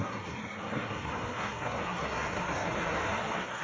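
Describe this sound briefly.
Farm tractor's diesel engine running under load while pushing soil with its front dozer blade, its note rising and falling with the work.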